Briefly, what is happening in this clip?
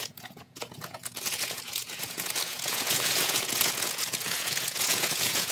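A large box being opened and unpacked by hand.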